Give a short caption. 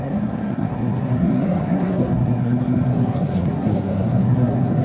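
Mercedes-Benz Citaro city bus engine idling at a stop, with a few short clicks.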